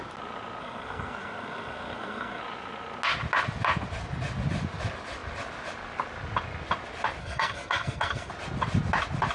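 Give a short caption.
Knife chopping food on a cutting board in separate sharp strikes.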